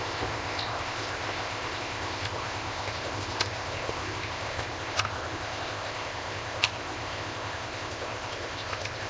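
Steady hiss of heavy rain, with a constant low hum underneath and a few short sharp clicks scattered through it.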